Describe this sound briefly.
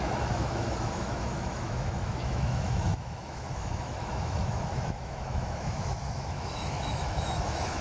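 Aircraft engines running: a loud, steady low rumble.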